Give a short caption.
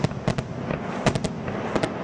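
Aerial fireworks finale.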